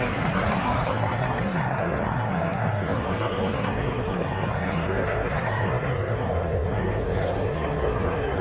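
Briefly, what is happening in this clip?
Lockheed Martin F-35B stealth fighter's Pratt & Whitney F135 jet engine running loud and steady as the jet flies slowly with its gear down.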